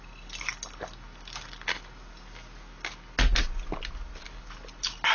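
A few faint clicks, then one sharp, heavy thunk about three and a half seconds in: a drinking glass set down on the table. A short rush of noise follows near the end.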